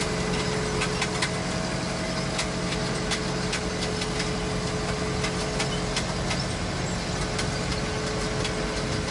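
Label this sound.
truck engine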